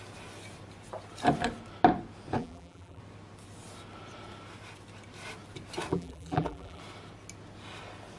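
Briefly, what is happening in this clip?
Compression driver being twisted by hand onto a horn's stiff screw-in throat thread.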